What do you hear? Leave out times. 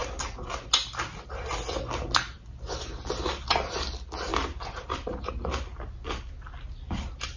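Close-miked chewing and biting of papaya salad with squid, shrimp and crab: wet mouth noises and crunches in quick, irregular clicks.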